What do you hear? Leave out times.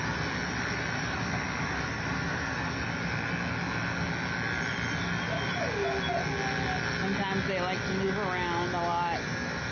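Electric dog-grooming clippers running steadily as they shave a small dog's leg, a constant motor hum.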